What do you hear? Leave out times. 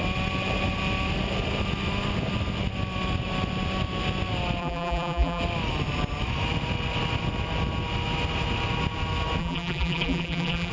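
Onboard sound of a Bixler foam model plane in flight: heavy wind rush over the airframe with the steady whine of its electric motor and propeller, the whine shifting in pitch a few times as the throttle changes.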